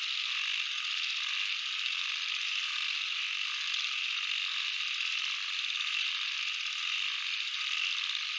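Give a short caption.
Dense, steady chorus of calling frogs.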